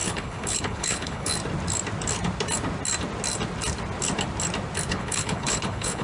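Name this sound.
ratchet wrench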